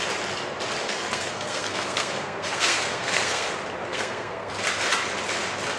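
Plastic piping bag crinkling and rustling in gloved hands as the nozzle is worked down to the bag's tip, in uneven surges that are loudest about two and a half and four and a half seconds in.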